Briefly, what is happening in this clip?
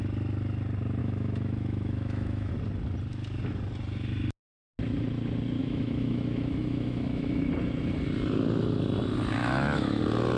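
MRF 140 RC Big pit bike's 140 cc single-cylinder four-stroke engine running under way, its pitch rising and falling as the throttle is opened and closed over rough ground.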